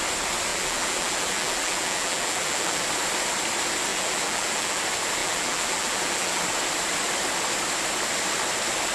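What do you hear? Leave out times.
River water flowing as a steady, even rush, with a thin high tone held steady above it.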